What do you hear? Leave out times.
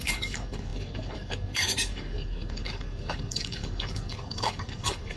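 Close-miked eating sounds: chopsticks and a ceramic soup spoon clinking against a soup bowl at irregular moments.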